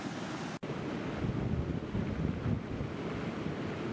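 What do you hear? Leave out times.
Muddy floodwater pouring over a small stepped weir: a steady, loud rushing of falling water.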